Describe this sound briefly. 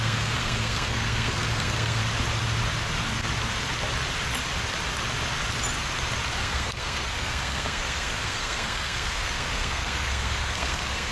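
Light rain falling steadily on the river, an even hiss.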